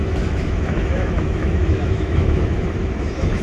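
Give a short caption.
R142A subway car running on the rails, heard from inside the car.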